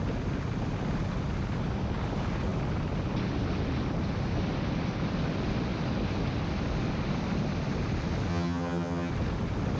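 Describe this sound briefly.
Car driving at a steady speed: an even rush of wind and tyre noise that does not let up, with wind buffeting the microphone.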